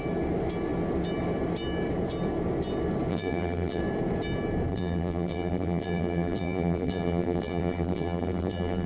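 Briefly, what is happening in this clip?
Diesel locomotives of Chicago & North Western and Illinois Terminal running slowly past, engines running steadily.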